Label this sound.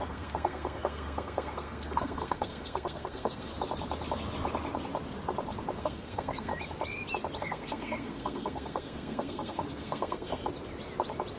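songbird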